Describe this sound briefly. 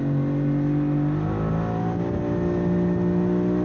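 Speedboat engine running at speed.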